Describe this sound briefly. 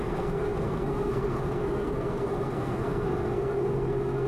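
A car's engine drones steadily at cruising speed over tyre and road noise, heard from inside the cabin. The pitch dips slightly a couple of times as the speed eases.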